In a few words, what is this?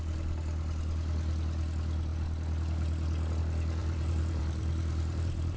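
engine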